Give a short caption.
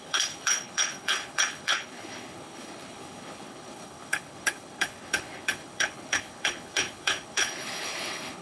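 Small hammer tapping steel dowel pins into a steel face milling cutter body.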